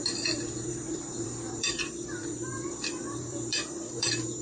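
Metal spoon clinking and scraping against a plate as food is scooped up, with about six sharp, irregular clinks, most of them in the second half.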